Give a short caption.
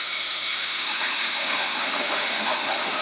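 Original Kohler ballcock fill valve refilling a 1988 Kohler Highline toilet tank after a flush.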